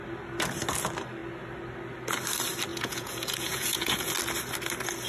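Foil-lined plastic blind-bag toy pouch crinkling as it is handled and rummaged by hand: a short rustle about a second in, then a longer run of crackles with a couple of sharper snaps near the end.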